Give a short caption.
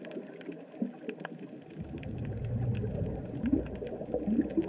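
Underwater sound through a GoPro camera housing: a scuba diver's regulator breathing in a slow, regular cycle.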